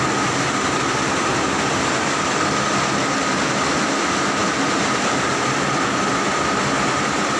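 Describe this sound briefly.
Steady whirring hum of electric fans running in a large hall, with a thin steady whine on top and no change throughout.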